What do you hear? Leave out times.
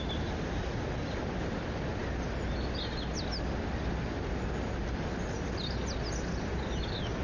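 River water running steadily over a stony bed, with short high bird chirps scattered through it.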